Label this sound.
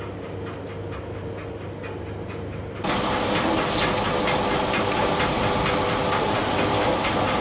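pastry brush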